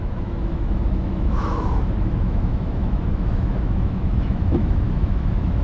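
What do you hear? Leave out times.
Road traffic in a slow-moving queue: vehicle engines idling and running, a steady low rumble.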